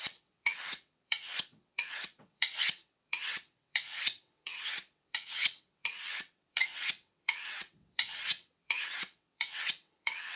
Sound effects > Objects / House appliances
Sharpening a knife with a musat. Recorded in a real kitchen on Tascam Portacapture X8. Please write in the comments where you plan to use this sound. I think this sample deserves five stars in the rating ;-)